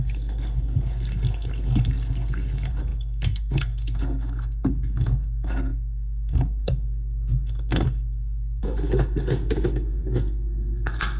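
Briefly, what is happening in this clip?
Water from a kitchen tap running in short spells into a sink, with splashing and the odd clink of something being washed, over a steady low hum. Light clicks and knocks come before and after the running water.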